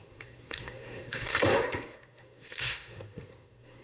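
Metal-and-polymer handling clacks from an AR-15 as a PMAG is seated in the magazine well: a scraping clack about one and a half seconds in and a sharp metallic click near three seconds, with a few lighter clicks.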